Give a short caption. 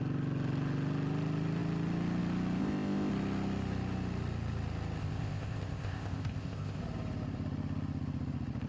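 2008 Suzuki V-Strom 650's V-twin engine running through a Delkevic aftermarket exhaust while being ridden along a dirt track. The engine note rises and falls repeatedly as the throttle is worked.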